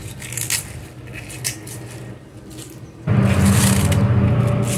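Crisp cabbage leaves being torn apart by hand, with faint crackling snaps. About three seconds in it turns to louder rustling of the torn leaves over a steady low hum, with a sharp click near the end.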